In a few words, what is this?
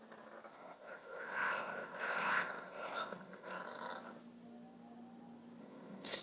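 parrot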